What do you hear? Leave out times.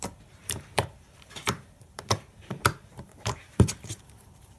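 Clear glue slime being kneaded and pressed by hand, giving sharp, irregular clicks and pops.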